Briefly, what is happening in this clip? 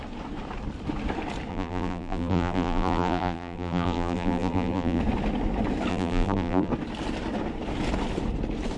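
Mountain bike ridden over rough trail.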